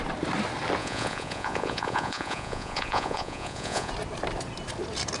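Handlebar dog basket being fitted to a bicycle: two sharp plastic clicks about a second apart midway, among a few faint handling ticks, as the basket's mount is snapped onto its bracket.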